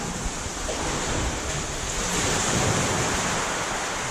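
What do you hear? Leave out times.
Seawater surging and washing inside a sea cave.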